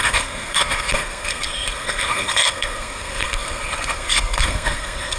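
A few sharp, irregular clicks and knocks, about six in all, the loudest near the end: handling noise from an angler working a spinning rod and reel while bringing in a hooked fish.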